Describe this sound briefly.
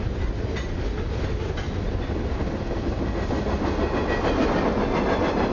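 Freight cars rolling past close by: steel wheels clacking over the rail joints over a steady heavy rumble.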